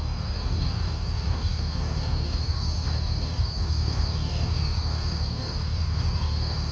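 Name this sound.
insects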